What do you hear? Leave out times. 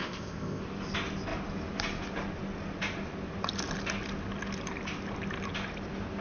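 Water running from a filtered water dispenser into a paper cup, with clicks and taps from handling the cup and the dispenser over a steady low hum.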